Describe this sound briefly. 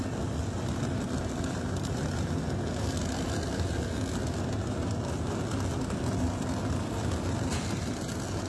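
Steady, loud mechanical rumble and grinding of a tunnel boring machine's cutterhead cutting through the last rock at its breakthrough, mixed with the spray of water hoses on the face.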